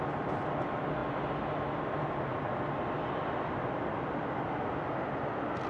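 Bombardier CRJ-900 regional jet taxiing on its two rear-mounted General Electric CF34 turbofans at low thrust: a steady rushing noise with a faint high whine.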